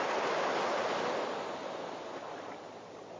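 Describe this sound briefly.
Heavy surf breaking on rocks and concrete tetrapods, rising and falling in surges of crashing water.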